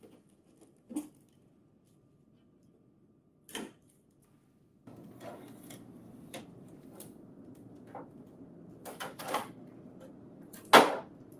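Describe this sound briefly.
Clear plastic wrapping rustling and tape being peeled off a printer staple finisher. Scattered clicks and knocks come as the unit and its plastic and metal parts are handled.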